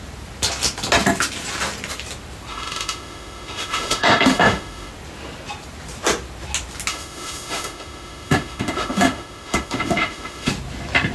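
Light clicks, taps and rustles of a plastic basket and craft items being handled, with the loudest knock about four seconds in.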